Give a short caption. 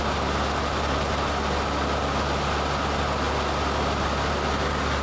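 Cessna 152's four-cylinder Lycoming engine and propeller droning steadily, with airflow noise, as heard inside the small cockpit.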